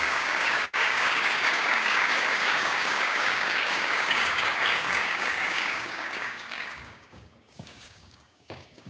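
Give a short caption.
Audience applauding in a large hall.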